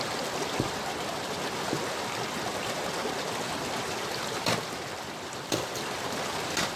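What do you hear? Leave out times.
Axe splitting firewood logs on a chopping block.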